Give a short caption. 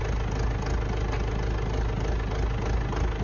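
John Deere loader tractor's diesel engine idling steadily.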